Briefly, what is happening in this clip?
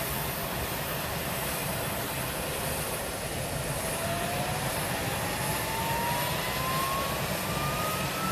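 AgustaWestland AW139 helicopter's twin turboshaft engines and main rotor running up on the helipad before take-off.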